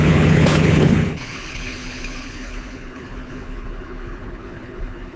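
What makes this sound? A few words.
boat engine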